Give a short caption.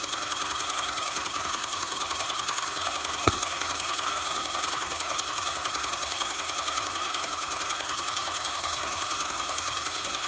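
Sterno-fired toy vertical oscillating steam engine running steadily with a fast, even ticking.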